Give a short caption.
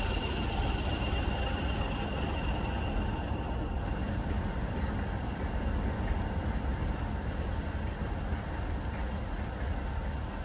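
English Electric-engined Class 50 diesel locomotive running with a steady heavy rumble and a faint high whistle.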